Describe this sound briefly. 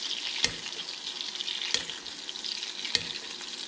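Ribeye steak sizzling in melted butter in a stainless steel pan while it is basted.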